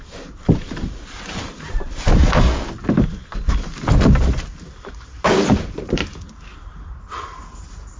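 A series of about six dull thunks and knocks of objects being handled and set down, the loudest about two and three and a half seconds in.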